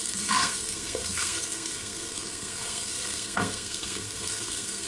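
Raw mango slices frying in oil in a nonstick frying pan with a steady sizzle while a spatula stirs them, scraping across the pan a couple of times and giving one sharp knock about three and a half seconds in.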